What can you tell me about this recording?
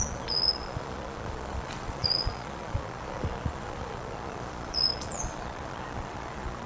Soundscapes > Nature
Urban Ambience Recording in collab with Narcís Monturiol Institute, Barcelona, March 2025. Using a Zoom H-1 Recorder.
Tudo, Bird